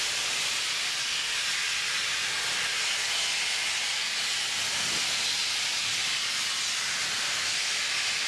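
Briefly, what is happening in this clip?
Steady, loud hiss of steam from a steam locomotive while a rake of coaches is moved slowly along the track.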